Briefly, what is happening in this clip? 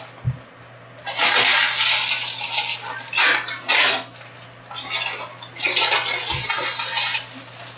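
Trading cards being handled and sorted into stacks on a table. Cards slide and rustle against each other in irregular swipes, with sharp taps as the piles are set down and squared up.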